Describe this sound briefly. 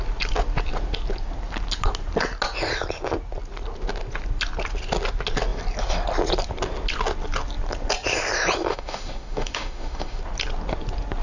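Close-miked eating of snail curry with rice and crunchy salad.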